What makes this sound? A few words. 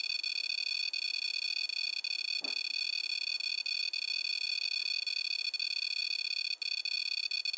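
EMF detector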